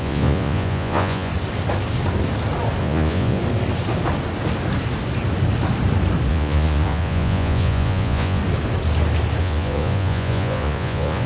Soundscapes > Nature
Rainy night in southern CDMX. 07/16/25 Recorded with Sound Devices 633 and Audiotechnica AT875R (AB Stereo Bar).